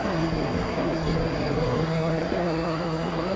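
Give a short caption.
Stationary BART train of Bombardier MOVIA cars idling at the platform with its doors open, its onboard equipment giving a steady hum with a thin high whine above it.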